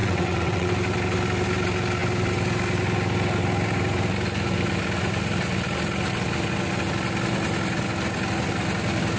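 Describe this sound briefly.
Band sawmill running steadily as its blade saws through a log, a constant machine drone with a fixed pitch throughout.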